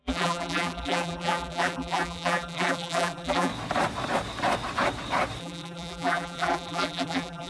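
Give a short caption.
A bath brush scrubbing a wet, soapy golden retriever's coat in a tub of water.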